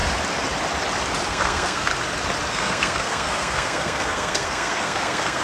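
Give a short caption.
Steady, even rush of water flowing along an open water channel.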